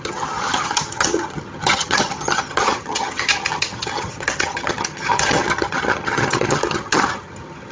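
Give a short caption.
Cardboard box and clear plastic packaging of a die-cast model aircraft being handled: scattered taps, clicks and knocks.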